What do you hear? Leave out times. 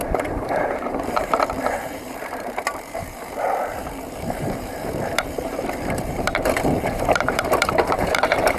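Mountain bike riding fast over dirt singletrack, heard from a camera carried by the rider: a steady rumble of tyres on the trail, with sharp clicks and rattles as the bike jolts over bumps.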